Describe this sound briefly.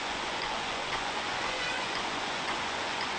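Steady rain hissing on foliage and water.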